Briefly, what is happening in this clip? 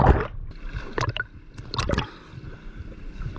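River water splashing and gurgling around a swimmer in a strong current.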